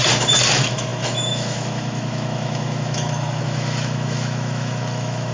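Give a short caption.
Industrial sewing machine running with a steady motor hum while wool fabric is fed under the needle.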